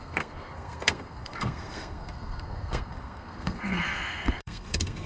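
Scattered light clicks and knocks of tools and wiring being handled, with a short hiss about four seconds in.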